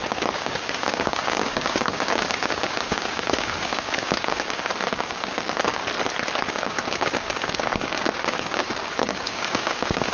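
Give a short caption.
Steady rain falling on a tarp overhead: a dense, even hiss of countless drop hits.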